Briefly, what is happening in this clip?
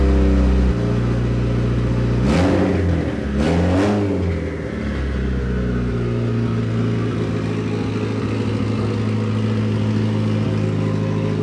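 Mitsubishi Lancer Evolution IX's turbocharged 4G63 inline-four: a car door shuts.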